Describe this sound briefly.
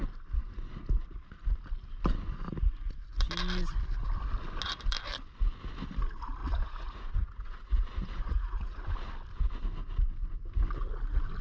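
Canoe being paddled: paddle strokes splashing and water gurgling along the hull, with irregular low bumps throughout.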